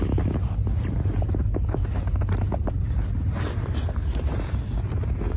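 Footsteps crunching in fresh snow: an irregular run of short crunches over a low steady rumble.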